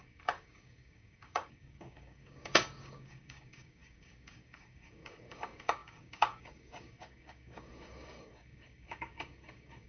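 Screwdriver and small screws clicking and tapping against the projector's sheet-metal shield as it is unscrewed and handled, in about a dozen separate sharp clicks with the loudest clink about two and a half seconds in, over a faint low hum.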